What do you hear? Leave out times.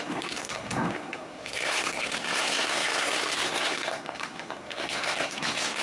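Plastic packaging bags crinkling and rustling as they are handled and opened, in long crackly bursts with short pauses between them.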